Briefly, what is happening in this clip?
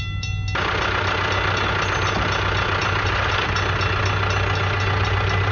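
Tractor engine running steadily, with a low hum throughout.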